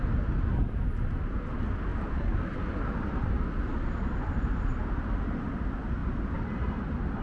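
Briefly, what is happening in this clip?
Steady road traffic noise of a busy city street, cars passing with a constant low rumble.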